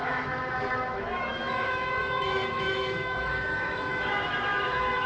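Many car horns blaring at once, long overlapping held tones that shift in pitch as some horns stop and others start.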